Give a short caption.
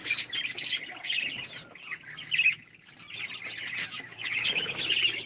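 A flock of budgerigars chirping and chattering without a break, the warble dotted with many short, sharp calls and squawks.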